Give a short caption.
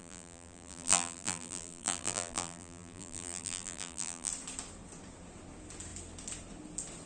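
Clear plastic packaging crinkling and rustling in irregular sharp crackles as a card kit sheet is pulled out of its plastic sleeve and handled.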